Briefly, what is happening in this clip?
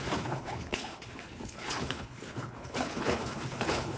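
Gear being packed into a nylon backpack: fabric and pouches rustling, with many soft knocks as items are pushed in and the bag is handled.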